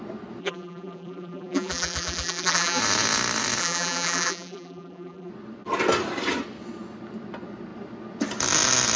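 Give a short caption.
MIG welder tack-welding the steel bottom plate onto a shortened Subaru oil pan.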